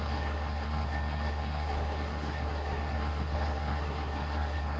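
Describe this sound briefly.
JCB 3DX backhoe loader's diesel engine idling steadily.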